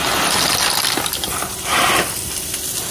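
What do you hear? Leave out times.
Pot of water at a hard rolling boil, bubbling and hissing.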